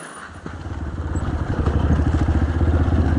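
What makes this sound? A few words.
motorcycle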